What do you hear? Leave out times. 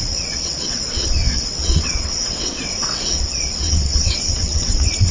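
Night chorus of insects, crickets among them.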